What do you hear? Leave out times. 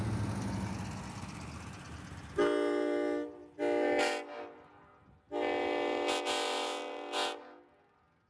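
Nathan K5LLA five-chime train horn, with its 2 bell reversed, blown in about seven blasts of a steady chord, some long and some short.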